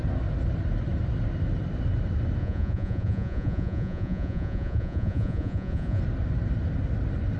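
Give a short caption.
Ship's machinery running.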